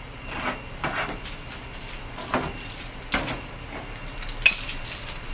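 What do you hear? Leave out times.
Kitchen utensils and dishes being handled: a run of light, irregular clicks and knocks.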